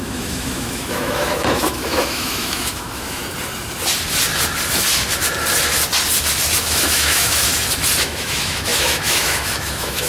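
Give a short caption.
A sponge and cloth rubbing a dark paste finish into a hand-carved leather holster: soft, uneven scrubbing and wiping strokes, with a few sharp clicks and knocks as the jar and the holster are handled.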